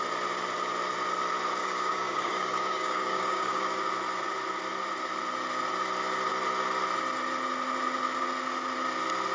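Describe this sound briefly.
Zontes G1X 125 scrambler's 125 cc single-cylinder engine running under way.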